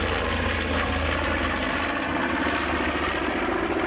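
Twin Wright R-2600 fourteen-cylinder radial engines of a B-25 Mitchell bomber running in flight as it passes overhead, a loud, steady drone with no break.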